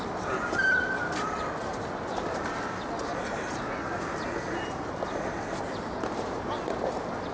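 Soft tennis play: a few sharp pops of rackets striking the soft rubber ball in the last couple of seconds, over steady background noise and distant shouting voices.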